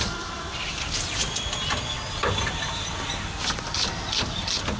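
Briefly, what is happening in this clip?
Kitchen knife chopping small red onions on a wooden board.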